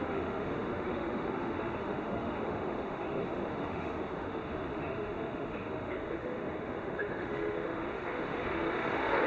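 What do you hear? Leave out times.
A train running along an elevated railway line.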